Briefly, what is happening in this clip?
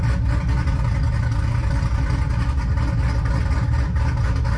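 Cammed 4.8L Vortec V8 of a Chevrolet Silverado, fitted with a BTR Stage 4 truck cam, idling steadily.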